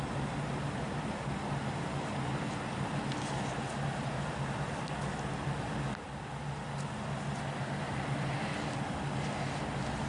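Steady road-traffic noise with a low droning hum, which drops out for about a second a little past the middle, and a few faint ticks.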